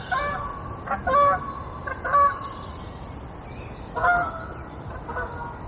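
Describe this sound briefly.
Waterfowl calling.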